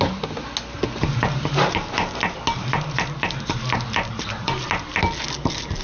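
Wooden spoon stirring chopped boiled egg and mayonnaise in a glass bowl, knocking against the glass in quick, irregular clicks. The clicks stop shortly before the end.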